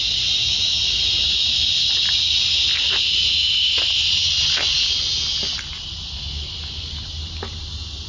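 Insects buzzing: a loud, steady, high-pitched drone that swells, then drops off sharply about five and a half seconds in, with a few faint clicks.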